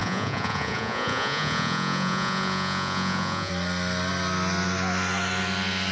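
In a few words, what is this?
motor pump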